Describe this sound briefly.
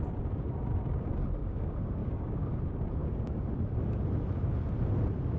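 Steady low wind rumble on a camera microphone with the tyres running over a dirt trail as a mountain bike is ridden, with a few faint ticks.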